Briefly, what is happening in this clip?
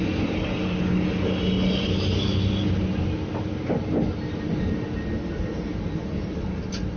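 Scania coach heard from inside the cabin while driving: steady engine hum and road noise.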